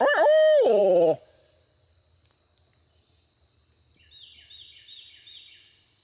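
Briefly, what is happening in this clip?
A loud barred owl hoot, "who-cooks-for-you" style, made close by as a turkey hunter's locator call to make a gobbler shock-gobble: several short hooting notes.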